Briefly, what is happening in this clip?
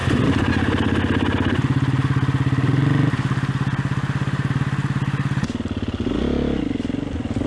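KTM enduro motorcycle engine working hard under load, revving up and down over rocks and a creek bed with some clatter from the bike.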